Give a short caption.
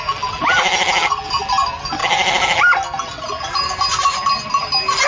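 A large flock of sheep bleating, with many calls overlapping.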